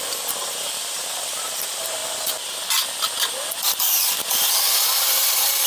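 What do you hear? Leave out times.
Ryobi cordless drill running: a few short bursts.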